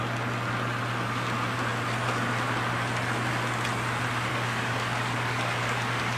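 HO-scale model freight train running past on the layout track: a steady whirring rumble of wheels and motors with a hiss, holding an even level throughout.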